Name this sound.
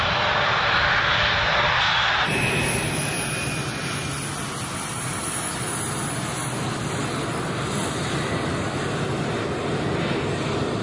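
jet engine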